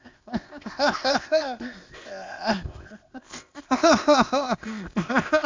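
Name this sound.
laughter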